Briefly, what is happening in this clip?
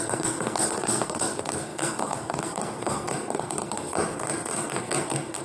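Rapid, dense finger tapping on plastic bottles.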